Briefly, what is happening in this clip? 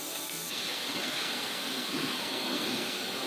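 TIG welding arc hissing steadily as filler rod is fed into a grille seam.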